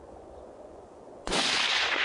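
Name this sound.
rifle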